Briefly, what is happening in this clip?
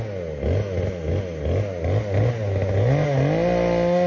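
Forest Master electric log splitter running.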